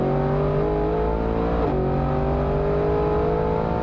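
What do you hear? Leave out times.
Mercedes SLS AMG's 6.2-litre V8 under hard driving, heard from a camera on the car's flank.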